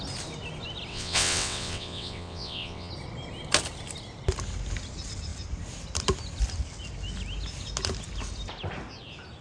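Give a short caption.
Rustling with scattered sharp clicks while oranges are picked from the tree with a long-handled fruit picker.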